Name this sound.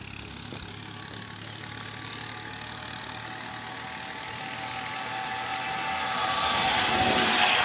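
vehicle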